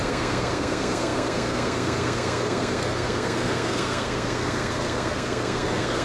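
Steady rush of turbulent water pouring out of a dam powerhouse's discharge, with a low steady hum underneath.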